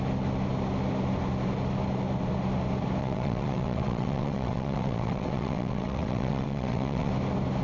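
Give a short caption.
Cessna 150's Continental O-200 four-cylinder engine and propeller running steadily in flight, heard loud inside the cockpit as an even, unchanging drone.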